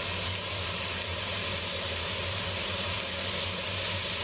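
Flank steak sizzling steadily as it sears in a hot grill pan, over a steady low hum.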